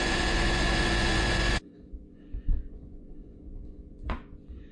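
Small power drill running steadily, its bit boring into the post of a die-cast metal toy truck casting, then stopping abruptly about two seconds in. A few light clicks follow.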